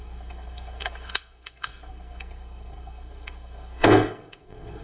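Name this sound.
gas explosion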